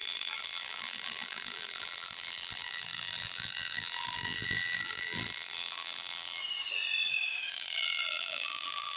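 Handheld circular saw cutting a wooden panel door: a steady, high whine that shifts in pitch through the cut.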